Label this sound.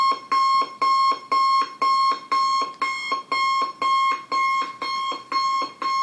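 alarm clock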